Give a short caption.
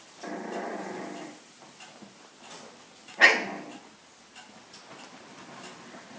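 Five-week-old puppies vocalising as they play-fight.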